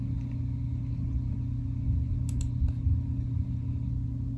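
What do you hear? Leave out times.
A few sharp clicks of an iBook's trackpad button as a disk image is opened, over a steady low hum.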